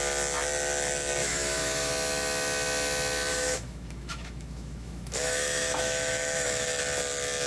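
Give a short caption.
Andis 5-speed electric dog grooming clippers running with a steady hum.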